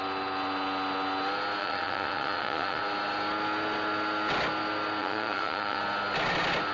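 Electric motor and propeller of an RC plane whining steadily at cruise, its pitch shifting slightly a little under one and a half seconds in. A short crackle of noise cuts in about four seconds in, and a longer one about six seconds in.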